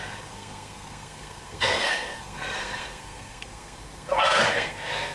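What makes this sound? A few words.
breathing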